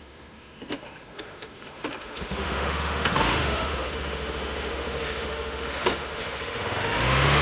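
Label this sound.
motorbike engine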